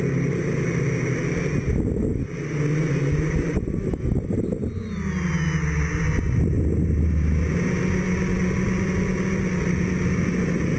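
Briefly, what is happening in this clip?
A quadcopter's four brushless motors (NTM Propdrive 28-26) and propellers whirring loudly in flight, the pitch rising and falling with throttle changes.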